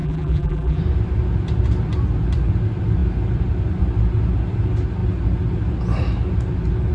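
Steady low background hum, with a few faint ticks.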